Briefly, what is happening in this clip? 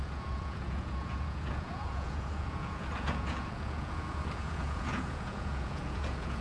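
Steady low rumble like a heavy truck engine running, with a few short hisses and clicks scattered through it.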